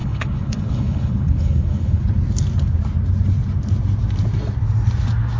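Scattered light clicks and rustles of gloved hands pulling a spark plug wire through the engine bay, over a steady low background rumble.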